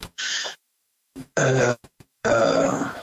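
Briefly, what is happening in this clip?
Broken fragments of a man's voice over a poor remote video link: a short breathy hiss.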